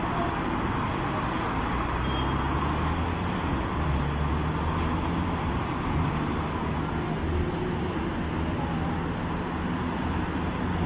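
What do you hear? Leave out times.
Steady road traffic noise of vehicles passing.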